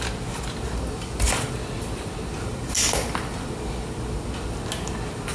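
A single sharp metallic click from wire strippers closing on a wire, with a lighter click right after it. Around it there is only quiet handling of the wire and the meter.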